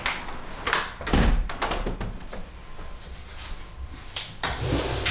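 A tall window being pulled shut: a solid thunk and the click of its handle being turned, among several other knocks and clicks.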